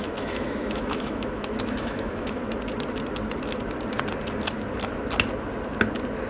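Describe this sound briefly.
A mirror cube being turned in the hands: irregular small plastic clicks and clacks as its layers are twisted, a few sharper snaps among them, over a steady low hiss.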